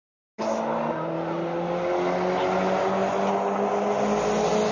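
Two racing cars' engines held at high revs under hard acceleration, a sustained multi-toned engine note whose pitch climbs slowly, starting after a brief gap of silence.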